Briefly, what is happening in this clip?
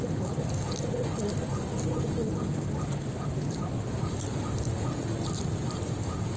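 Birds calling in the surrounding vegetation.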